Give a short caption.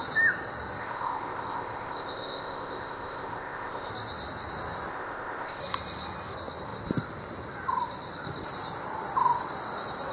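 Steady high-pitched chorus of insects, with a fainter call just below it pulsing in short, even beats. A few faint short chirps come through now and then.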